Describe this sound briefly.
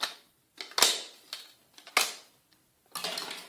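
Plastic armor trim being cut: an irregular series of sharp cracks and short scrapes as a blade runs along the plastic and the scored edge pieces are snapped off.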